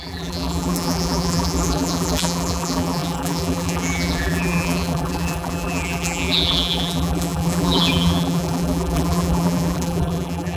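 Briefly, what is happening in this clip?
Woodland birds chirping and calling over a steady background hiss.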